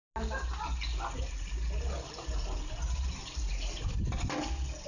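Water running steadily, with a single sharp knock about four and a half seconds in.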